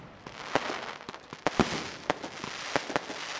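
Professional aerial firework shells bursting in a series of sharp bangs, about one every half-second to second, each one echoing out.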